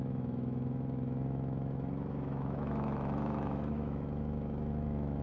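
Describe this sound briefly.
Western Star heavy truck's diesel engine running under load.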